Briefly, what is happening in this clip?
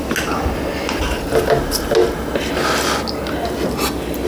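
Two people chewing and biting spicy stir-fried chicken, chewy rice cakes and stretchy melted cheese close to the microphone. Soft wet chewing and mouth sounds are broken by scattered short clicks and smacks.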